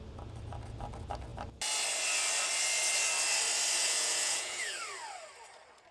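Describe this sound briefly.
Power saw crosscutting rough-sawn walnut boards to length, running in three bursts. Each burst ends in a falling whine as the blade spins down.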